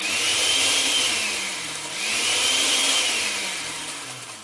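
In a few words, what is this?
blender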